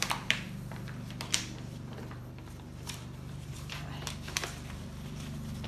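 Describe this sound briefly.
Plastic sheet and paper towels crinkling as acrylic paint is wiped off the plastic.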